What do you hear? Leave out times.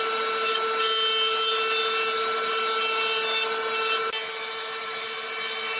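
Jointer running with a steady machine whine while boards are pushed across its cutterhead, which planes the wood with a rasping cut. The cutting noise rises and falls as each board is fed through.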